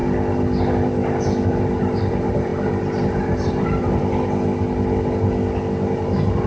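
Hot-air heat gun blowing steadily, a constant hum over rushing air, as it reflows the flux-pasted solder joints of a phone's SIM card socket. Faint short high chirps recur about once a second.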